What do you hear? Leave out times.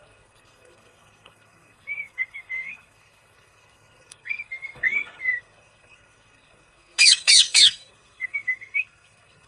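Rose-ringed (Indian ringneck) parakeet calling.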